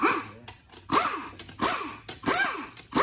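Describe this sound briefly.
Pneumatic ratchet run in short repeated bursts, about fifteen in a row, each spinning up and back down in pitch, as it backs the bolts out of a GM 4L60E transmission's valve body.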